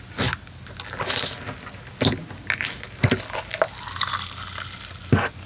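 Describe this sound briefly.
Hands kneading, pressing and stretching a thick glossy slime, giving irregular sharp pops and clicks with softer squishing between them.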